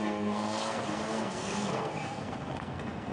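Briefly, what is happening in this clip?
Syrena Meluzyna R Proto rally car spinning donuts.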